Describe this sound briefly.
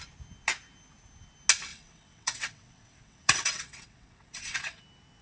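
A long-handled garden hoe chopping into soil again and again, sharp strikes with a slight metallic ring.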